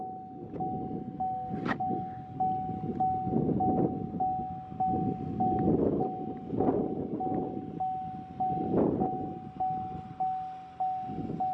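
A car's warning chime dinging over and over, about one and a half dings a second, each one fading before the next, over the low rumble of the car moving slowly.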